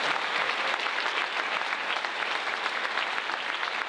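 Audience applauding: many people clapping steadily throughout.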